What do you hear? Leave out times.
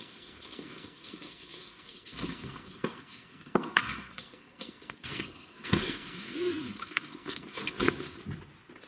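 A bag and belongings being put away in a closet: irregular rustling, bumps and knocks.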